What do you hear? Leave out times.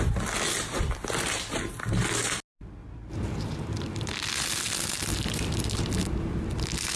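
Hands squeezing and pressing slime, with sticky crackling and crinkling and loud tearing swells.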